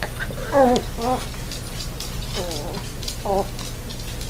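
Two small dogs, a chihuahua among them, play-wrestling: several short whiny growls and whimpers, some wavering and one falling in pitch, with faint scattered clicks.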